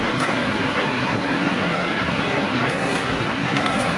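Steady low hiss of room tone, with a couple of faint light clicks as the steelbook case is handled.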